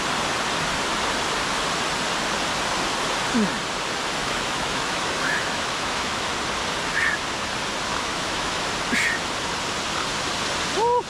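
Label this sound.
rushing water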